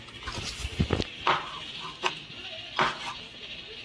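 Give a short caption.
Long kitchen knife slicing boiled octopus tentacles on a cutting board: about six sharp knocks of the blade striking the board at uneven intervals.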